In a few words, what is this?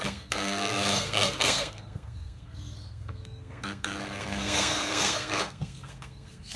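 electric drill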